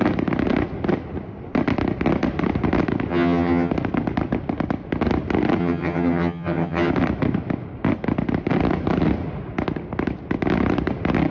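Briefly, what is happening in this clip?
Aerial firework shells bursting in a dense, rapid barrage of loud bangs that overlap almost without a break, dropping off briefly a few times.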